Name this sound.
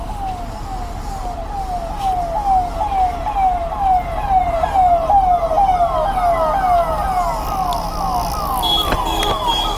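siren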